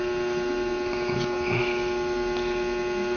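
A steady electrical hum at one pitch with its overtones, and a faint click about a second in.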